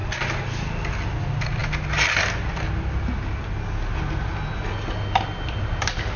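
Plastic dishes and a plastic lid handled on a concrete floor: a few light clicks and taps, with a brief scrape a little over two seconds in.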